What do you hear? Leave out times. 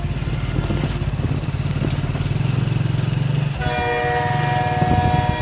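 A vehicle engine running steadily, with a long, steady multi-tone horn blast.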